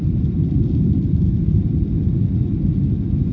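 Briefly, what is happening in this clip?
Steady low roar of a Boeing 757's engines and airflow heard from inside the passenger cabin on approach to landing, with a faint high whine over it.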